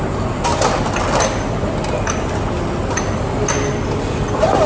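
Room ambience: a steady low hum with several light clicks and short high clinks scattered through it.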